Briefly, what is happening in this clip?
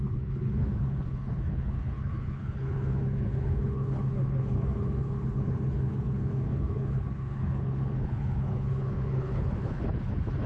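Motorboat engine running at a steady speed, with wind buffeting the microphone.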